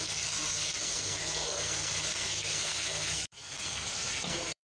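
Chicken leg pieces frying in hot oil in a pan, a steady sizzle that cuts off abruptly about three and a half seconds in, followed by a fainter stretch with a single click.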